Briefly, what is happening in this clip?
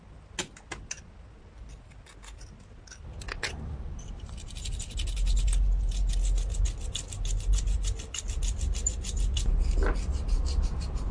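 A small knife blade scraping caked rust and dirt off old corroded steel pliers. First come scattered scratches and clicks.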